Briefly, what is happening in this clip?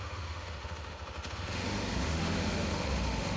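Motorcycle engines running amid shouting voices in a loud, distorted phone recording.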